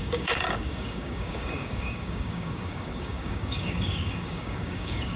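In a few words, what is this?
ambience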